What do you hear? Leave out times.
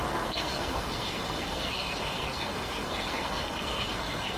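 Many small birds chirping and twittering over a steady outdoor hiss.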